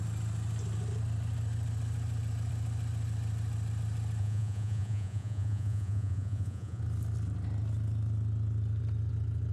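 Volkswagen New Beetle's engine idling with a steady low drone.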